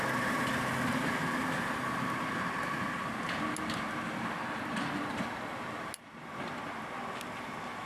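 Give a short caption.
Class 73 electro-diesel locomotive pulling away under diesel power, its engine working hard with a steady drone.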